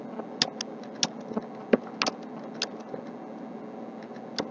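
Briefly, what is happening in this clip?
Scattered keystrokes on a laptop keyboard over faint room tone.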